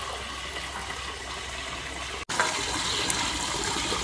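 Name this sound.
water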